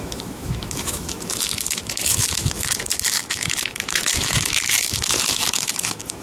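Foil wrapper of a Pokémon trading card booster pack being torn open and crinkled by hand, quiet at first and then a dense run of crackling from about a second in.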